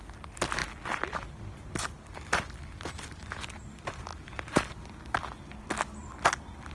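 Footsteps on a gravel path and dry fallen leaves, uneven steps starting about half a second in.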